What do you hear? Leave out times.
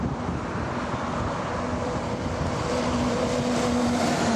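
Diesel engines of MAN military logistic trucks passing, the engine note falling in steps as they go by, over steady tyre noise.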